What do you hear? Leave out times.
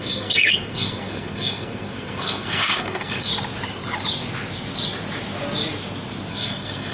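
Small birds chirping.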